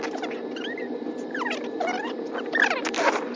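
Snow shovelling played back at five times speed: a quick run of shovel scrapes and chops in packed snow, with high squeaky chirps over a steady low hum.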